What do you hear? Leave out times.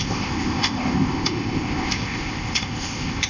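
Metal engine parts and hand tools clinking and tapping as they are handled during engine assembly: scattered light metallic clicks.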